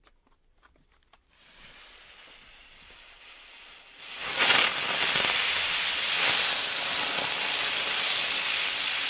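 Pyrogiochi Slimer category 1 firework ground spinner burning: a few faint clicks, a quieter hiss from about one and a half seconds in, then a loud, steady rushing hiss from about four and a half seconds in as it spins and throws sparks, dying away near the end.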